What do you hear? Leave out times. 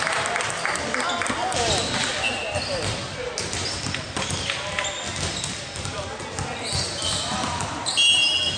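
Indoor volleyball play on a hardwood gym court: scattered ball hits and bounces over a constant murmur of voices and calls from players and onlookers, echoing in the gym.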